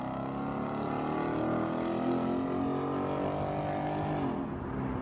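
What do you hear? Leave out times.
Ford Mustang GT's 5.0 V8 with an X-pipe in place of the baffled stock resonator, accelerating hard past in several drive-bys. The exhaust note rises and drops back in pitch again and again.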